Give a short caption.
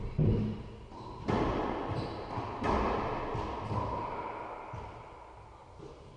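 Racquetball rally: the ball cracking off racquets and the court walls, each hit ringing on in the enclosed court.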